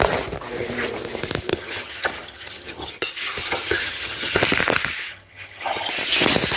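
Irregular crunching and clicking steps and handling noise as someone walks over debris, with two short breaks in the sound.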